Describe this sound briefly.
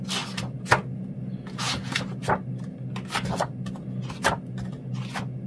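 Pages of a sketchbook being leafed through and handled: a run of short, irregular paper rustles and flicks.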